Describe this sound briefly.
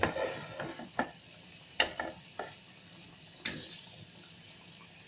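Perforated steel skimmer clinking and scraping against a metal kadhai, in irregular knocks, as spring rolls are turned and lifted out of hot ghee, with faint sizzling of the frying underneath.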